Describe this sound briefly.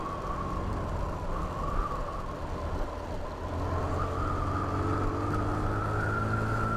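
Honda CB300R's single-cylinder engine running as the motorcycle rides along the road, under a steady high whine.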